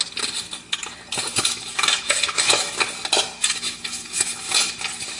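Sheet of origami paper crinkling and crackling in irregular bursts as it is folded inside out by hand, the paper wrinkling as it is meant to at this step. The crackles thin out near the end.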